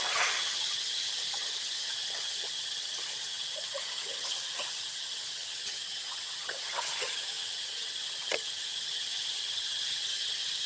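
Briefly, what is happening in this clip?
Steady high-pitched insect drone, with a few brief scuffs and clicks scattered through it.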